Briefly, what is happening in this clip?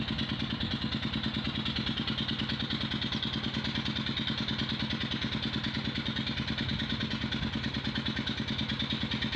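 An engine running steadily at idle, with an even, rapid beat.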